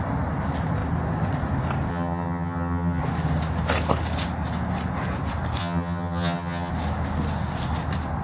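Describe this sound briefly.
Two dogs play-fighting on grass.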